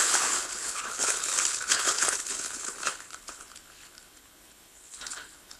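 Packaging crinkling and rustling as items are handled in an unboxing. It is dense for about the first three seconds, then thins to a few scattered crinkles.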